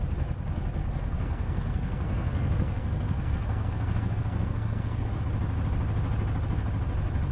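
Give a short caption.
Jodel DR1050's piston engine held at a burst of power.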